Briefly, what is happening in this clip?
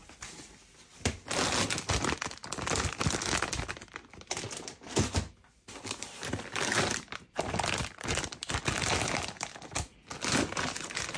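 Handling noise.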